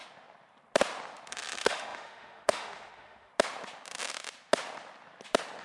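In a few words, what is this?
firework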